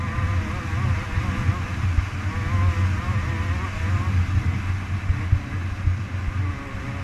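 Dirt bike engine running hard at speed, its pitch wavering up and down as the throttle is worked, over a low rumble of wind buffeting the onboard camera.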